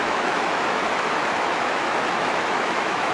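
Steady, even hiss of room background noise, with nothing else happening.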